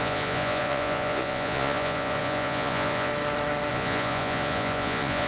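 Engine-driven machine running steadily at a constant speed, with several steady tones over a continuous hum. It appears to be the blower that feeds the large snow hose being carried across the lawn.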